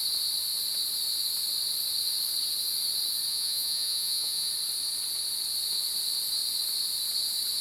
華龍巷, 魚池鄉五城村, Taiwan - Cicada and Bird sounds
Cicada sounds, Bird sounds
Zoom H2n Spatial audio